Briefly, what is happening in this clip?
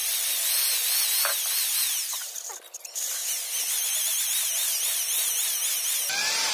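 Electric hand drill spinning an engine valve against its seat with grinding compound, lapping the valve in a motorcycle cylinder head.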